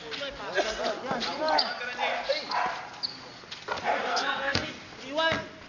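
Basketball bouncing on a hard court, with sharp knocks of the ball amid players' shouts and calls during play.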